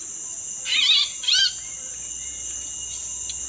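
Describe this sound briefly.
A bird calling loudly close by: about seven short chirping calls with sliding pitch, some in quick pairs.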